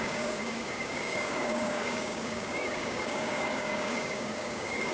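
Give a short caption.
Shark Lift-Away upright vacuum cleaner running steadily with a constant whine as it is pushed over rug and carpet.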